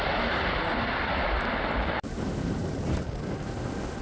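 Jet airliner engine noise as the plane climbs away after take-off, a dense rumble. About two seconds in it cuts off abruptly and gives way to wind buffeting the microphone over a distant low rumble.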